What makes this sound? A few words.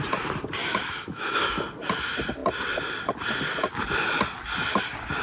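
footsteps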